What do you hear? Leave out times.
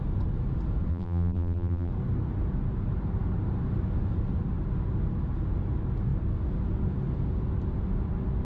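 Cabin noise of a 2019 Seat Ibiza with its 1.0 MPI three-cylinder petrol engine, cruising at motorway speed: a steady low drone of engine, tyres on the road and wind, heard from inside the car. The pitch holds level throughout, with no gear changes.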